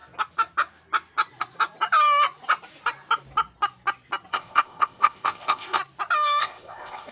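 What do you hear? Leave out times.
Chickens clucking.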